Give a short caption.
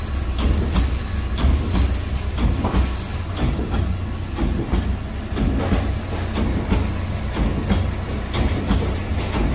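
Automatic wire-mesh welding machine running: a steady low hum under a rapid, repeated clatter from its welding heads and wire feed as it spot-welds the cross wires.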